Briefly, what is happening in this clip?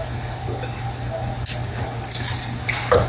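Kitchen handling noises: a scattering of sharp clicks, taps and short scrapes from small utensils and containers.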